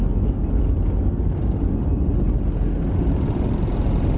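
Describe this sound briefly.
Airbus A320 jet engines at takeoff thrust, heard inside the cabin beside the wing: a loud, steady roar with fixed fan tones through the takeoff roll and climb-out.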